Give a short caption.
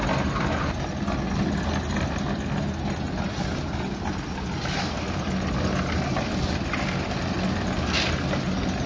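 Drum concrete mixer running steadily, its engine giving an even, low drone under the churning of the turning drum.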